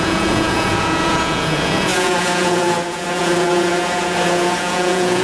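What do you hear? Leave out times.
Sawmill rosser-head debarker working a log on its toothed turning rolls.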